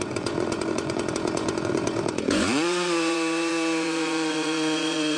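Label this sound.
chainsaw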